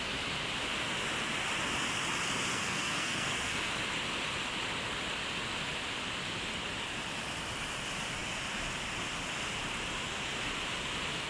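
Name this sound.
rushing water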